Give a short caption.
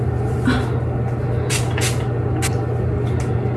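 Spray bottle of hair oil misting onto hair.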